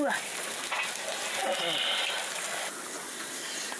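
Buffalo meat on iron skewers sizzling over glowing charcoal, a steady hiss with a sharp crackle about a second in.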